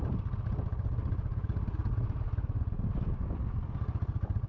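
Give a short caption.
A motor vehicle's engine running steadily under a deep, constant rumble.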